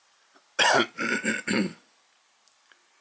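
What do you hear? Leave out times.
A person coughing and clearing their throat close to the microphone.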